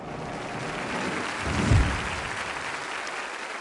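Large audience applauding, starting abruptly, with a deep low thump about halfway through.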